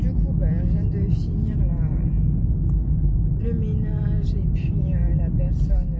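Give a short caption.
Steady low rumble of a car's engine and tyres heard from inside the cabin while driving.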